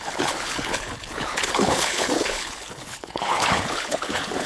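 Hooked wild carp (sazan) thrashing at the water's surface during the fight, a run of irregular splashes.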